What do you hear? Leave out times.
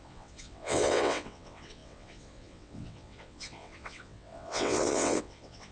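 Close-miked eating sounds of thick, cold soybean-milk noodle soup (kongguksu) and dumplings: quiet chewing throughout. About five loud slurps of the noodles and soup break in.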